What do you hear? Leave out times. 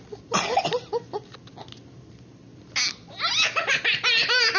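A young girl laughing hard right at the microphone.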